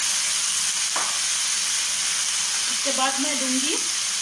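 Mushrooms and vegetables sizzling in a hot frying pan just after a splash of vinegar, a steady hiss with a single click about a second in. A woman's voice is heard briefly about three seconds in.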